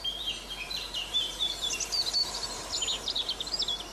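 Small songbirds chirping and twittering in a quiet countryside ambience: many short, high notes in quick runs.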